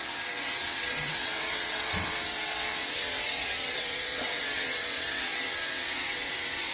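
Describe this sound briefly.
Electric dog clippers with a #3 3/4 blade running steadily, buzzing as they cut through a dog's coat.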